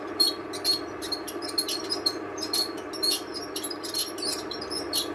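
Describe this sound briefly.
Milling machine running with an end mill cutting a flat along a rifle barrel for its octagon.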